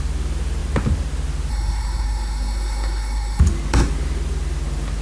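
A few isolated computer keyboard keystrokes, about a second apart at first and then two in quick succession near the end, over a steady low hum.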